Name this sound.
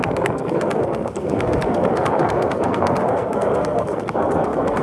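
horse hooves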